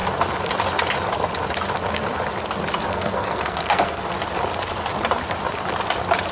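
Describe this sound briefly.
Recorded forest rain ambience mixed with a crackling fire: a steady hiss of rain under scattered pops and crackles.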